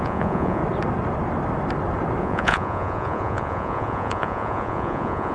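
Jet airliner climbing out high overhead: a steady, distant low rumble from its engines, with a sharp click about two and a half seconds in and a few faint high ticks.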